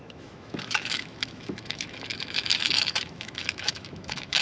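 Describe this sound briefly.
Stiff, rusty fishing pliers clicking and scraping against the metal hooks of a lure as they work it free from a bluefish's mouth.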